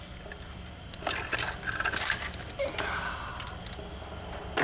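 Cylinder head of an Audi 3.0T supercharged V6 being worked loose from the block: scattered metal clinks, a wet trickle and squish of coolant, and a sharp knock near the end.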